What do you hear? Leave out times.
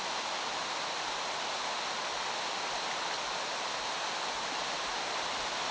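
Rocky mountain stream rushing over stones, a steady even rush of water.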